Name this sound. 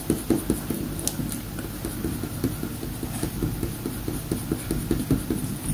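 coloured pencil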